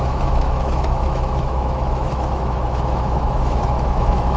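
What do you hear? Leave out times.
Inside a car driving through deep snow: a steady low engine and road rumble with a faint steady whine, and scattered clicks and knocks.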